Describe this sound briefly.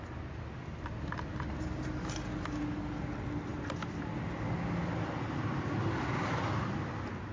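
Road traffic going by.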